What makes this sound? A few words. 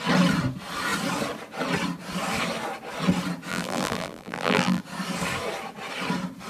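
hand plane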